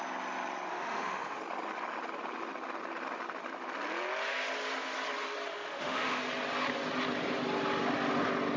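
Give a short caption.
Twin-turbo V8 Ford Escort drag car making a pass.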